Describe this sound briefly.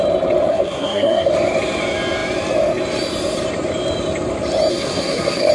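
Electric motors of a toy RC excavator whining as its boom and arm are worked, the hum stopping and starting several times.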